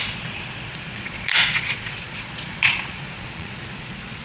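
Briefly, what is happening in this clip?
Small black metal screws and L-brackets clattering onto a wooden board as they are tipped out of a small box.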